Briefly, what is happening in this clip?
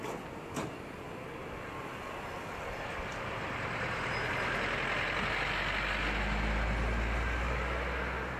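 Motorcycle riding noise.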